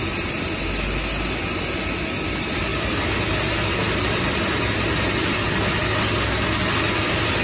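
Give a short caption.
CNC horizontal boring mill running with its spindle boring into a workpiece: a steady machine drone.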